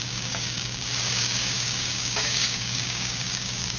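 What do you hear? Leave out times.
Fried rice sizzling on a teppanyaki steel griddle, with metal spatulas tapping and scraping against the plate over a steady low hum.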